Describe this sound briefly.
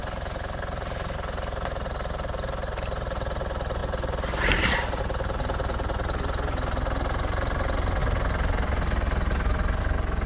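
A vehicle engine idling steadily, growing somewhat louder.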